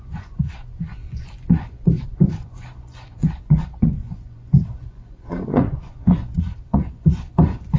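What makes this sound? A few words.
spatula stirring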